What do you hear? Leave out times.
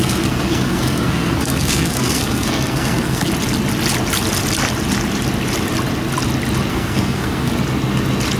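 Car ferry's diesel engines running under way with a steady low drone, mixed with wind on the microphone and water noise.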